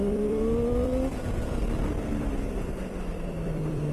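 Triumph Street Triple 765 RS's three-cylinder engine under hard acceleration: its pitch climbs for about a second, then falls steadily as the bike slows.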